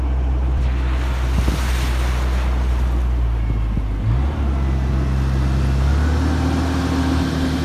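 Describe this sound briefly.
Amphicar's four-cylinder engine running steadily as the car drives into the lake.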